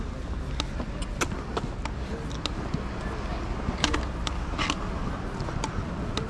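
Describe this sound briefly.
A car passes along the cobbled street.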